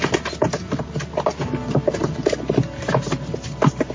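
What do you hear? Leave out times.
Paperback manga volumes being handled and stacked: irregular hard taps and knocks as books are set down on piles and knocked against each other.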